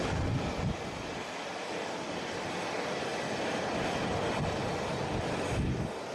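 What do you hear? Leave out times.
Rear-mounted turbofan engines of a twin-jet business jet running loud as it taxis on the runway, a steady rush of engine noise.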